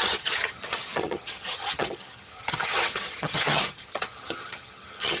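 Hands handling a taped foam RC flying wing: short, irregular rustling and scraping of foam and tape, with a couple of light clicks about three seconds in.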